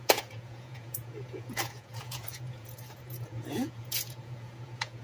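Small metal jewelry clicking and clinking as a chain bracelet's toggle clasp is worked and pieces are handled: one sharp click about a third of a second in is the loudest, followed by a scattering of lighter clinks. A steady low hum runs underneath.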